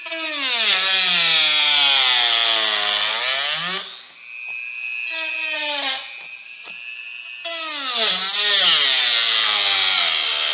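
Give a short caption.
Handheld rotary tool cutting through a thin clear plastic food-container lid: a high motor whine whose pitch dips and recovers again and again, over a rasping hiss from the cut. It eases off briefly several times.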